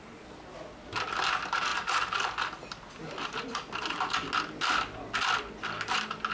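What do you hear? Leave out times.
Small plastic kit parts clicking and rattling as fingers rummage through the compartments of a clear plastic organizer box.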